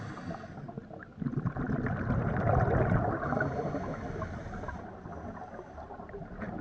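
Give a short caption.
Scuba diver breathing through a regulator, heard underwater.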